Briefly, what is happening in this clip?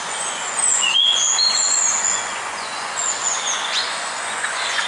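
Several wild birds chirping and singing over a steady outdoor hiss.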